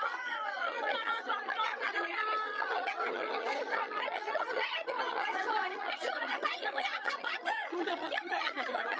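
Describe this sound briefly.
Many voices talking and calling over one another at once in a packed room, a continuous din of overlapping chatter with no pause.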